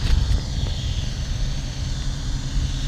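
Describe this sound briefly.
A ZAUGG RR 10000 rail snowblower's engine runs steadily as the machine travels along the track.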